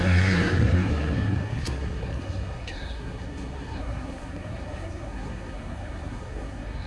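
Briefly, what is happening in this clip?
City street traffic heard on foot: a steady wash of passing cars.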